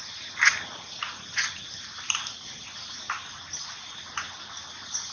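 Dry leaf litter crackling in short, irregular snaps, about one a second, as macaques move and shift over it. A steady high insect drone runs underneath.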